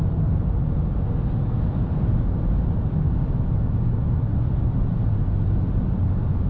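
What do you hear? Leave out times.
Steady low rumble of tyres on the road and the petrol engine of a 2019 Ford Kuga cruising at motorway speed, heard inside the cabin.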